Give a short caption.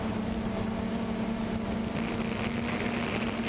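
Quadcopter's electric motors and propellers whirring, heard through the camera it carries, a steady multi-tone hum whose pitch steps up and down as it manoeuvres.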